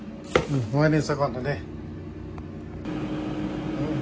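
A sharp knock, then a brief vocal sound, then a steady electric hum from a countertop air fryer that starts suddenly about three seconds in.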